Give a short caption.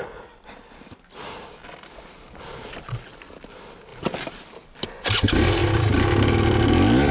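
Beta enduro motorcycle engine running with the revs rising and falling quickly on a rocky hill climb.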